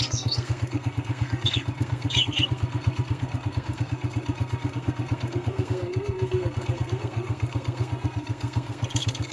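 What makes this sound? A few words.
engine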